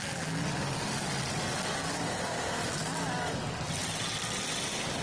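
Several demolition derby cars' engines running loud together, with engine pitch rising and falling as drivers rev and manoeuvre.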